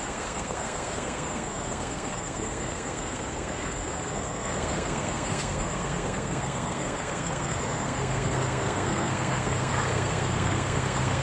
大福村, Hsiao Liouciou Island - Small fishing village
Small fishing village, Sound of the waves
Zoom H2n MS+XY